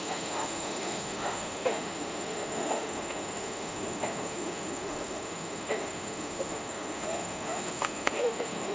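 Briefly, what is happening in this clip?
Insects calling in one steady, high-pitched chorus, with faint scattered ticks beneath it.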